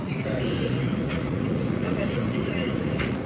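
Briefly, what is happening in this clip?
Shop ambience inside a deli: a steady low hum and rumble under indistinct background voices.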